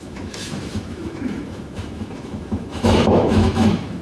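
Small screwdriver pushed and twisted into drywall through painter's tape to punch a pilot hole for a plastic anchor. There is faint rubbing at first, then a gritty scraping that lasts about a second, starting about three seconds in.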